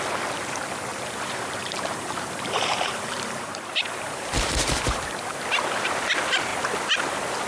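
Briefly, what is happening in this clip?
Nesting colony of waterbirds calling: a jumble of overlapping short squawks and sharp cries.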